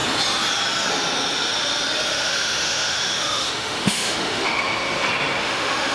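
ATC CNC wood router running with a steady high whine over a hiss. The highest part of the whine drops away a little before three and a half seconds in, a single sharp knock follows just after, and a steadier, lower whine carries on after that.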